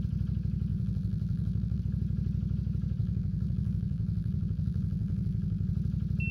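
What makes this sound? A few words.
ATV engine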